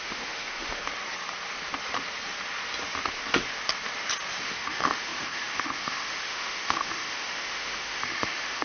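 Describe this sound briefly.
Scattered small clicks and taps of spice jars, bottles and lids being handled on a table, over a steady background hiss with a faint hum.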